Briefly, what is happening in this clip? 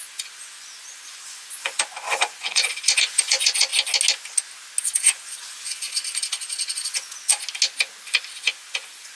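Metal clicks and rattles from hand work on the parts of an industrial rotary table. They include runs of rapid, evenly spaced ticking.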